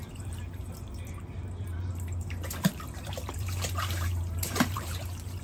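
Shallow water in an inflatable paddling pool splashing and dripping as a toddler kicks her legs, with a few sharper splashes.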